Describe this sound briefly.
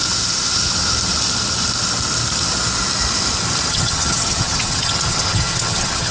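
Heavy rain falling, a steady hiss with many individual drops tapping.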